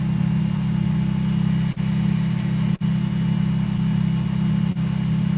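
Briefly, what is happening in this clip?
A steady low hum.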